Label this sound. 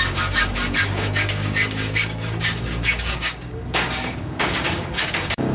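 hacksaw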